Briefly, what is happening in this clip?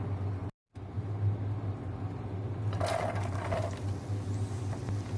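Steady low hum.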